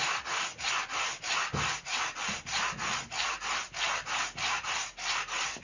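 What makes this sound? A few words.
sanding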